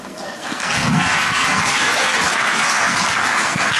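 An audience applauding with hand claps, beginning about a second in and holding steady.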